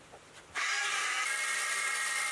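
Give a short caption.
Scattered light clicks and knocks as the miter saw is handled and a new blade fitted.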